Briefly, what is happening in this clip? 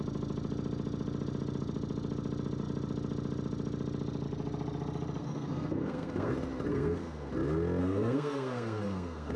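A 50cc two-stroke motorbike engine running at a deliberately high idle.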